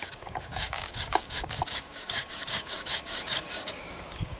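Hand saw cutting through an olive tree's stem in quick, even back-and-forth strokes that stop about four seconds in: the rootstock being cut back for grafting.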